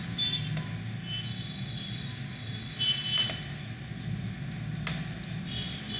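A few sharp computer mouse clicks, four in all and spread out, over a steady low background rumble, with a few faint high-pitched chirps.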